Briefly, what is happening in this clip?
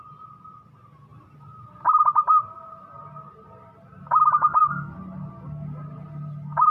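Zebra dove cooing repeatedly.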